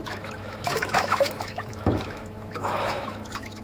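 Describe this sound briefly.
Water sloshing and trickling as hands stir and rinse broccoli florets in a bowl of water in a stainless steel sink, in soft spells that come and go.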